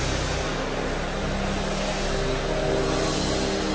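A large congregation praying aloud all at once, heard as a steady, diffuse murmur of many voices with no single voice standing out, and faint held tones underneath.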